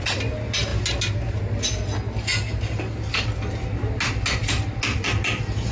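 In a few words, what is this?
foundry tools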